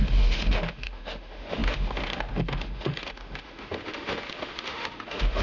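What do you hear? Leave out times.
Cardboard box and clear plastic packaging tray being handled: crackling plastic and sliding cardboard with many irregular clicks, and low thuds against the desk.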